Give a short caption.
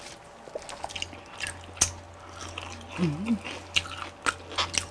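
Biting and chewing crispy fried chicken (Jollibee spicy Chickenjoy): the battered skin crunches and crackles.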